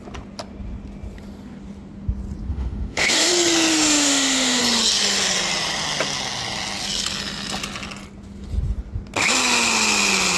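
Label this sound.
electric drill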